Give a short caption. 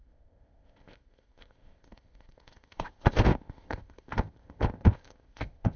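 Light purple homemade butter slime being stretched, squeezed and poked by hand: a run of irregular sharp pops and clicks.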